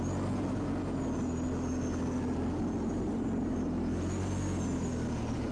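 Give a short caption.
Kawasaki Brute Force 750 ATV's V-twin engine revving up and down, its pitch rising and falling again and again while it is ridden.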